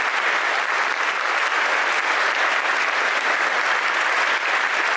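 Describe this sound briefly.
A few scattered claps.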